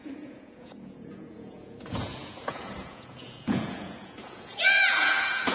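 Shuttlecock struck by badminton rackets during a doubles rally: a few separate sharp knocks with hall echo, and a short high squeak about two and a half seconds in. A loud shout about four and a half seconds in is the loudest sound.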